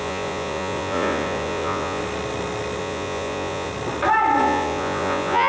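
A steady electrical hum on an amateur camcorder recording of a stage, with faint, distant voices from the stage. About four seconds in comes a brief, louder voice, and loud speech starts right at the end.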